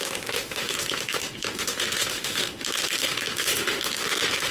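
Plastic snack bag of sesame chips crinkling steadily in irregular, rapid crackles as it is handled and pulled open with both hands.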